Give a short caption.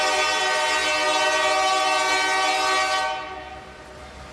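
Diesel locomotive horn sounding three blasts: a long one, a shorter one.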